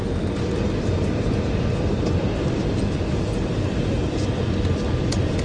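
Cabin noise of an Airbus A320 on final approach: the steady low rumble of its engines and the air rushing past the fuselage, heard from a seat over the wing. There is a faint steady tone, and a single sharp click about four and a half seconds in.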